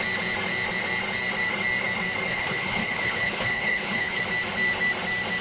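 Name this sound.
3D printer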